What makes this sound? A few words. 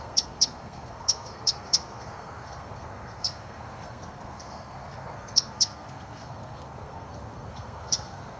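bird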